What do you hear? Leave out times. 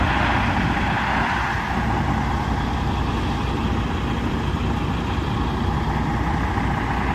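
Distant dump truck's diesel engine running steadily.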